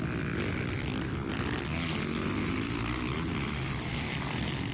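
Motocross bike engines running loud as the riders race past on the dirt track, with several engines overlapping.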